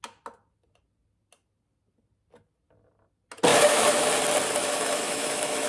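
Two light clicks as the blender's lid is set in place. About three and a half seconds in, a high-powered countertop blender switches on at full speed and runs steadily and loudly, grinding a jar of whole peanuts to a crumbly powder.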